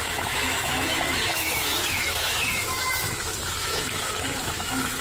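Golgappa puris deep-frying in hot oil in a wok, a steady sizzle as a wire skimmer presses them under to puff. An animal call sounds in the background about one and a half seconds in.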